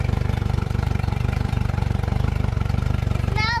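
Outboard motor idling steadily while run out of the water on a garden-hose flushing attachment, with a rapid, even exhaust pulse; it sounds good, in the owner's words.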